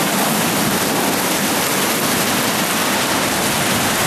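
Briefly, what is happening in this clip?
Heavy wind-driven rain of a tropical cyclone pelting wet asphalt and concrete, a steady, unbroken hiss with the wind.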